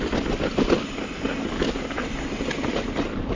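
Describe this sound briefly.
Mountain bike riding downhill on dirt singletrack: wind rushing over the camera microphone and knobby tyres rolling over dirt, with frequent short rattles and clicks from the bike over bumps.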